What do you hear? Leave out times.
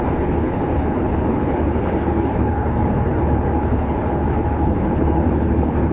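KiHa 75 diesel railcar running at steady speed between stations, its diesel engine and wheels on the rails making a continuous running noise.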